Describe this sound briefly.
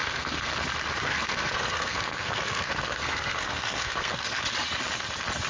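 Electric double-decker express coach running at speed, heard from inside: a steady rumble and rattle of wheels on the track.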